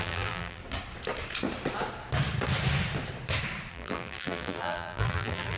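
Volleyball hitting drill in a large, echoing gym: sharp smacks of the ball being struck and bouncing off the floor, with the two loudest about two and five seconds in, between lighter knocks.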